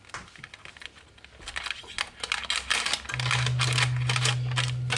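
Scissors snipping and crinkling parchment paper as it is trimmed around a round cake pan, a quick run of snips and paper rustle starting about two seconds in. A low steady hum comes on a little past the middle.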